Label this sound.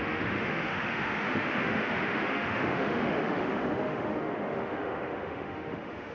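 waves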